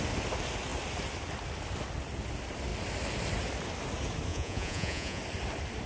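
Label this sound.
sea waves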